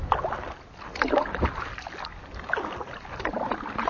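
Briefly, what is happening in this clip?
Kayak paddle blades dipping and pulling through the water, a steady run of small splashes and drips from the strokes.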